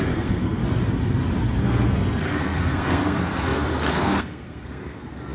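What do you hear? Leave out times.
A pack of dirt bike engines running and revving together while the riders wait at the starting gate.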